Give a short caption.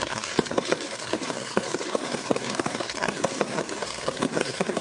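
Fireworks display going off.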